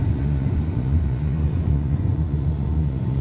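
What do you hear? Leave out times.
Steady cabin noise of a jet airliner on final approach, heard from inside the cabin: a constant low rumble of engines and rushing air, with a faint steady tone above it.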